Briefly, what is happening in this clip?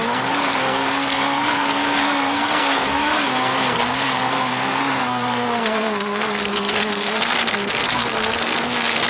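Autocross race car's engine heard from inside the cockpit, running hard at high revs.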